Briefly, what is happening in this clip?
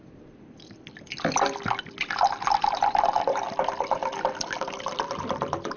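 Liquid poured from a plastic jug into a steel tumbler.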